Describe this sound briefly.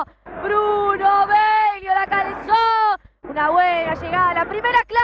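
A female radio football commentator's goal cry.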